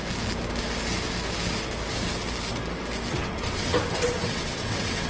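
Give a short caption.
Wire-feed (MIG) welding arc crackling steadily as a bead is laid on a steel exhaust pipe joint.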